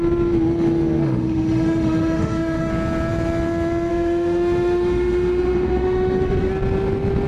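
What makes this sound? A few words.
motorcycle engine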